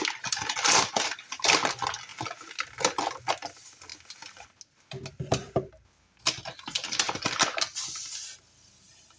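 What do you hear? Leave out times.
A large bag of granulated sugar crinkling and rustling as it is handled, and white sugar pouring from it into a clear storage canister with a granular patter.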